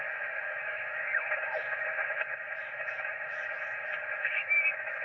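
Static and band noise from the speaker of a Yaesu FT-857 HF transceiver as it is tuned in upper sideband across the 20-metre band. The hiss is steady and thin, and a few faint garbled sideband signals slide past in pitch as the dial turns.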